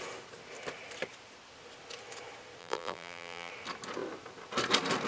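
Plastic toy pieces and packaging being handled and set down: scattered light clicks and rustling of the clear plastic blister pack and small plastic discs, with a louder burst of rustling about five seconds in.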